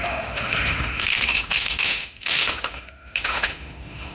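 Plastic wrapping and cardboard packaging crinkling and tearing as a cosmetic cream jar is unwrapped by hand, in several short bursts.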